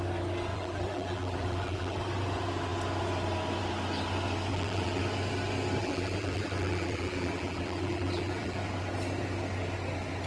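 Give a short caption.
Street ambience.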